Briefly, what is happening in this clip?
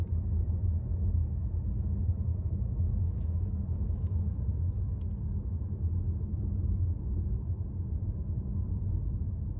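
Car being driven, a steady low engine and road rumble heard from inside the cabin.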